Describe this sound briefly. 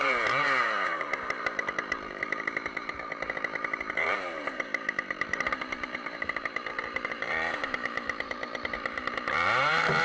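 Husqvarna 572 XP two-stroke chainsaw revving up and down in quick, repeated bursts, dropping back to a lower run between them.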